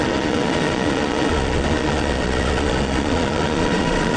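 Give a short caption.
Okamoto ACC-28-60EX column-type surface grinder running with its grinding wheel spinning: a steady machine hum with a high whine.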